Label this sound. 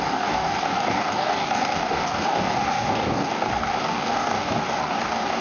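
tractor engine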